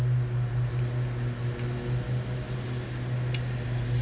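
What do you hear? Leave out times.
Heavy truck's diesel engine idling, a steady low hum heard inside the cab.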